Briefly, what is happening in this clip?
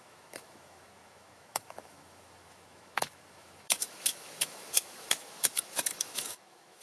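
A run of sharp knocks and clicks as lumps of clay soil are broken up and handled.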